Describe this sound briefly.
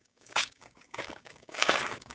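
Panini Prizm football card packs being torn open one after another.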